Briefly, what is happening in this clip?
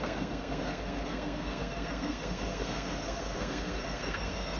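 CN double-stack container freight cars rolling past at speed, wheels clacking over the rail joints with a faint steady wheel squeal over a constant rumble.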